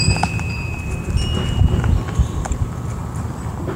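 A young deer eating feed off the top of a tree stump close by: soft irregular crunching and chewing knocks, the loudest a little under two seconds in.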